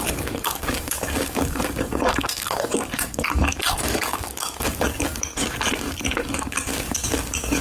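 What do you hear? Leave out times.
Close-miked eating sounds of Korean rice cakes (tteok) and sweets: repeated bites and chewing.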